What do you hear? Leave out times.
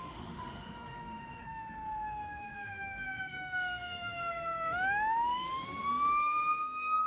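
Ambulance siren on a slow wail over traffic noise: each tone rises quickly.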